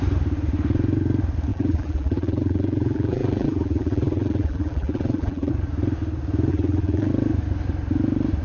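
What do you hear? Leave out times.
Yamaha TT-R230 dirt bike's single-cylinder four-stroke engine running under load as it is ridden.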